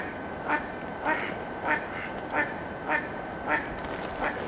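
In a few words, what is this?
duck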